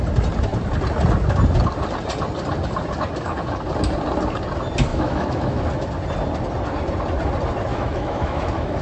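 Shay geared steam locomotive running as it pulls passenger cars past, a continuous rumble of engine and wheels on the rails, with a few sharp clanks.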